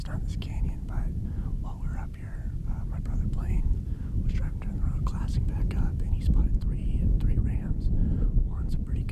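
Hushed, whispered speech over a heavy, steady low rumble.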